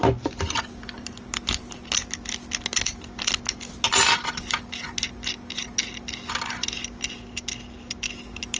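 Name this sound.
ignition switch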